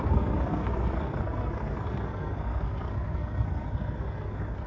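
Volvo FH13 tractor unit's 13-litre straight-six diesel idling steadily with a low rumble.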